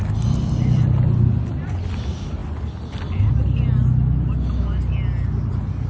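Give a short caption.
Outdoor ambience.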